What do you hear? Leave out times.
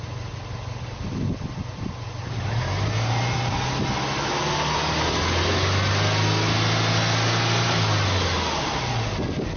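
Subaru Impreza WRX STi (GDB) turbocharged flat-four boxer engine idling steadily.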